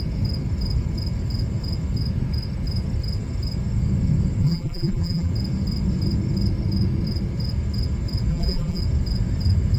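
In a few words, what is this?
crickets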